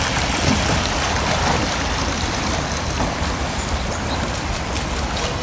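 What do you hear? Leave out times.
Steady rushing of a shallow river running over gravel.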